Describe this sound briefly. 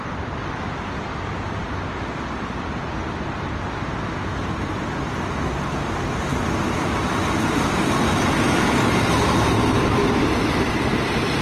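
Diesel-hauled passenger train pulling into a station.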